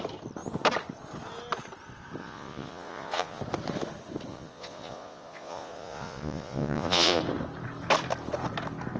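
Skateboard wheels rolling on concrete, with several sharp clacks of the board against the ground and ramp, the loudest about six and a half seconds in.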